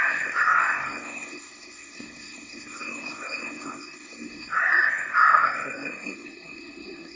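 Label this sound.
crow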